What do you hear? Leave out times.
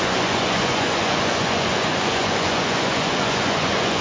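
Waterfall pouring, a loud, steady rush of falling water with no change throughout.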